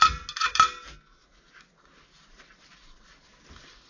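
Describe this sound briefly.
Stainless-steel autoclave lid and fittings being handled: scattered metallic clinks and clanks, some ringing briefly.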